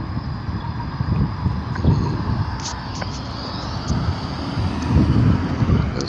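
Road traffic: cars driving past on the road as a steady hum of tyres and engines, swelling a little about five seconds in.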